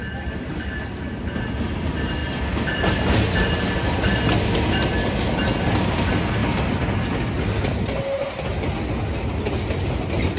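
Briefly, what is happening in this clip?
Freight train of fuel tank wagons passing close by.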